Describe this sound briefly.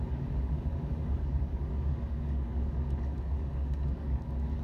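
Steady cabin noise of a Bombardier CRJ900 regional jet on its approach: a deep roar of airflow and the rear-mounted turbofan engines, with a steady low hum running through it.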